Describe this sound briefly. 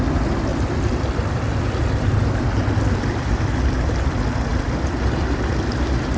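A small stream trickling and gurgling steadily over rocks into a pond, with a steady low rumble beneath it.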